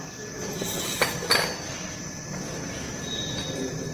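Two light clinks of laboratory glassware being handled, about half a second apart, as a glass beaker and filter funnel are picked up, over a faint steady high-pitched tone.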